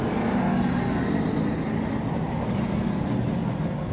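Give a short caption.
V8 engines of Outlaw Super Late Model stock cars running on the oval.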